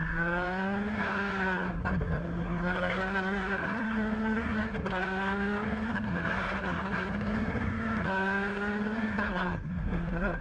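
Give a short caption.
IAME Parilla 125cc KZ single-cylinder two-stroke shifter kart engine at racing speed. Its pitch climbs again and again and breaks off sharply at the gear changes.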